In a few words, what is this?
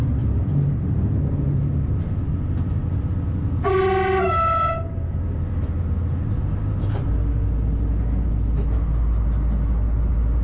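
train horn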